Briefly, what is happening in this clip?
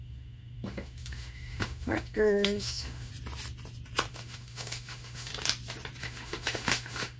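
Paper seed packet crinkling and rustling as it is handled and opened and seeds are tipped out into a palm.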